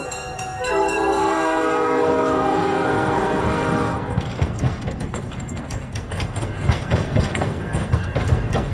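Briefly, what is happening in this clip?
An approaching GP7 diesel locomotive sounds its multi-note air horn in four blasts, long, long, short, long: the standard grade-crossing signal.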